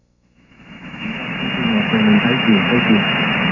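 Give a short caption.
Receiver audio from a software-defined radio tuned to 27.345 MHz in the 11-metre CB band.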